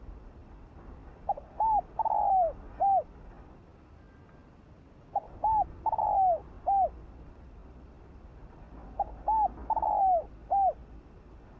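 Spotted dove cooing: three identical phrases about four seconds apart, each made of two short coos, a longer drawn-out coo and a final short coo.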